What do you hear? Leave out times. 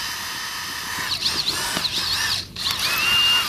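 A DeWalt 20V brushless cordless drill/driver runs free with no load.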